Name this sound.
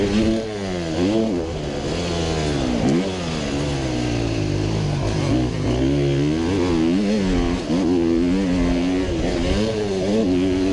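dirt bike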